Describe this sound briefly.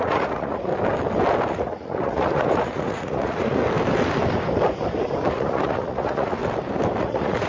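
Wind buffeting the microphone over the steady noise of city traffic, rising and falling in gusts.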